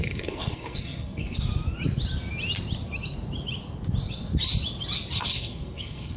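Birds chirping and calling in many short, quick repeated notes, over a low rumble of wind and handling on the microphone, with one sharp click about two and a half seconds in.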